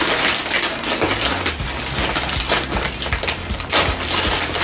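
Scissors snipping through a plastic mailer bag in a run of sharp clicks, with the plastic crinkling as it is cut and handled.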